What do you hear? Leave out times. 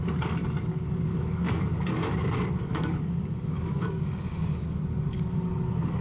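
Tata Hitachi crawler excavator's diesel engine running steadily under working load, with frequent irregular knocks and clatter of the steel bucket scraping soil and striking rocks while levelling a road bed.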